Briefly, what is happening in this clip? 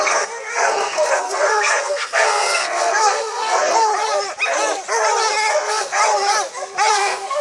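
A pack of bear hounds baying and barking without let-up, many dogs' voices overlapping.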